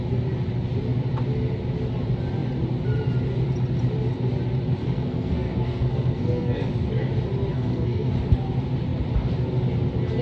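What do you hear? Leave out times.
Supermarket ambience: a steady low hum from the refrigerated display cases and ventilation.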